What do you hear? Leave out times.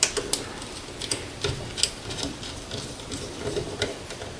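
Small screwdriver turning a terminal screw on a contactor, with wire handling around it.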